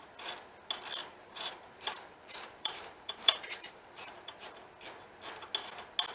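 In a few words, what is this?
ratchet wrench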